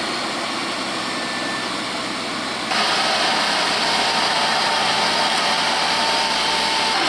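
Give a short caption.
SEAT SUV running on chassis dynamometer rollers in an anechoic chamber: a steady rush of tyre and drivetrain noise.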